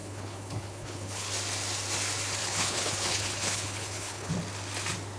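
Plastic cling wrap rustling and crinkling as it is spread over a cutting board, from about one and a half seconds in, with a couple of light knocks near the end, over a steady low hum.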